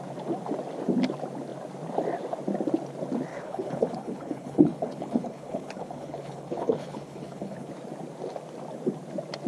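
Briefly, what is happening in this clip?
Small waves lapping and slapping against the hull of a bass boat, a stream of short irregular knocks.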